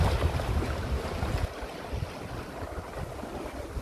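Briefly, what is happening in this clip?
Small sea waves breaking and washing over rocks on a rocky shoreline.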